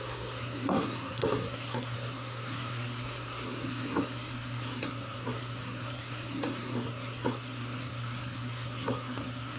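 Fingers mixing rice and curry on a plate, with scattered light clicks and taps against the plate, the sharpest about half a second in, over a steady low hum.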